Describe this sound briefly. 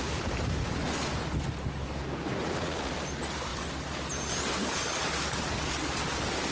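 Seawater rushing and splashing past a sailboat's hull at sea, with wind buffeting the microphone over a low steady hum.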